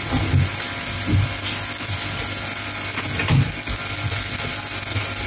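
Melted butter sizzling faintly in a hot non-stick frying pan as it heats towards golden brown, stirred with a spatula. A few soft knocks of the spatula against the pan sound over it, the clearest about three seconds in.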